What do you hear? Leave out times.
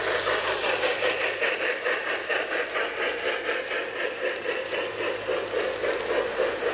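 O-scale three-rail model steam locomotive passing close, its steam chuff beating in a fast, even rhythm over the rumble of wheels on the track.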